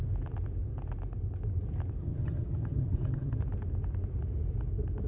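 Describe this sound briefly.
Low, steady road rumble heard inside a vehicle's cabin as it drives slowly over a wet dirt road, with scattered small clicks and ticks throughout.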